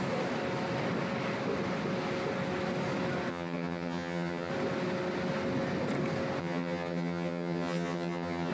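Onboard running noise of a JR 115 series electric train under way: a steady rumble of wheels on rail with a constant whine, and a few sharp clicks in the second half.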